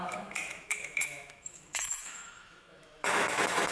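Brass padlock being handled, with a few sharp metal clicks. About three seconds in, it is shaken hard, its steel shackle rattling in a rapid, dense run of clicks.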